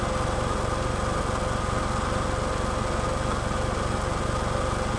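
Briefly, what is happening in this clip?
A steady low mechanical hum with faint constant whining tones above it, unchanging throughout, broken only by a few faint ticks.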